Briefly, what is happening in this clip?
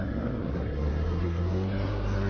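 Can-Am ATV engine running under the rider on a rough dirt climb.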